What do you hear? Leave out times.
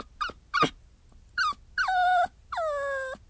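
A puppy giving about ten short, high-pitched cries, most sliding down in pitch, the last two longer and drawn out.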